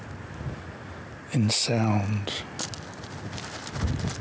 The concrete man, Romney Marsh, UK - The concrete man
The concrete man arrived about 20 years ago. Who made him and left him here is unknown and remains a mystery. He lies facedown in the desolate grey shingle, patches of organge lichen on his back and dark moss growing down his spine and under his arm.
England, United Kingdom